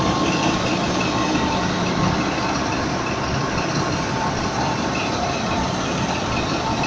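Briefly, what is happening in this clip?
Diesel engines of heavy mining machinery, Caterpillar haul trucks and a large hydraulic excavator, running steadily as a continuous mechanical din with a faint steady whine.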